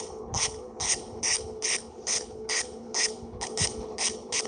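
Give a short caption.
Genova Maverick Big Dipper rear hub's six-pawl freehub ratcheting as the freehub body is turned back and forth by hand.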